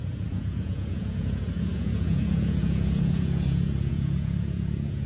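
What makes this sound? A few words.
rumble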